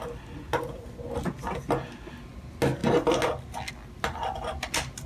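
Handling clicks and rattles of a phone holder and mini tripod being fitted together: a sharp click roughly once a second, with a cluster of them about three seconds in.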